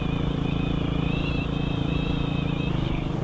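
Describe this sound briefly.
Royal Enfield Bullet single-cylinder engine pulling hard on the road through an aftermarket exhaust, with wind rushing past.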